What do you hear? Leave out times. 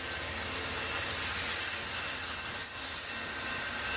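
Amtrak Superliner bilevel passenger cars rolling past close by: a steady, loud rumble of steel wheels on rail with thin, high wheel squeal running through it.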